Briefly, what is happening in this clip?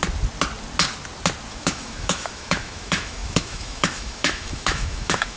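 Knife being batoned down into an upright stick to split it.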